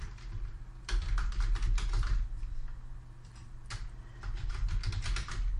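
Typing on a computer keyboard: quick runs of keystrokes in several bursts with short pauses between them, over a steady low hum.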